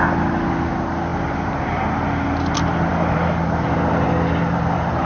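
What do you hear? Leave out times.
A steady low hum with a faint hiss underneath, broken by four short, faint clicks.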